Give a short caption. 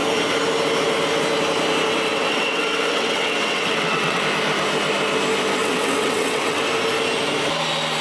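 DeWalt jobsite table saw running and cutting chestnut boards fed through on edge: a steady, loud motor-and-blade noise whose note shifts a couple of times as the board is pushed through the blade.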